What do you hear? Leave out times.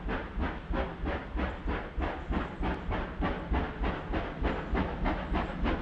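Steam locomotive working a train.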